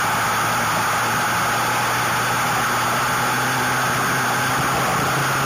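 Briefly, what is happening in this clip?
Loud, steady wind rush on the microphone of a moving vehicle.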